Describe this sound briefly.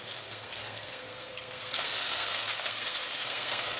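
Onions and ginger-garlic paste sizzling in hot oil in a metal kadai.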